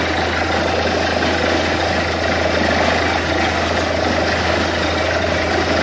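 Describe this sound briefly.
Truck-mounted borewell drilling rig running steadily with a constant low drone, with water gushing out of the freshly drilled bore.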